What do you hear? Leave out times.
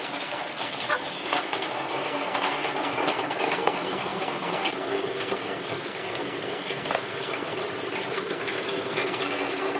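A steady mechanical hum, with scattered light clicks and clinks of galvanized square steel tubes being handled, slid and laid against each other on a workbench.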